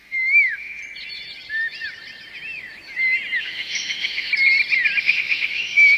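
A flock of birds chirping, many short rising and falling calls overlapping and growing busier after about three seconds, after a single click at the very start.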